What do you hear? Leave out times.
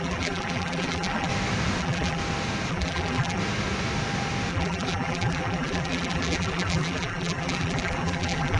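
Steady cockpit noise of an Airbus A320 lining up on the runway: a low rumble of the engines at taxi power under the hiss of the cockpit ventilation, with a faint steady whine.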